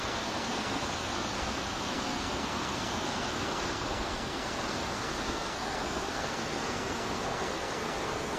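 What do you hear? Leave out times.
A steady rush of river water spilling over a concrete weir.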